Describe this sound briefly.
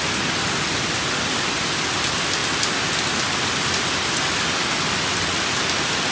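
Heavy rain pouring down steadily, heard from under a covered porch.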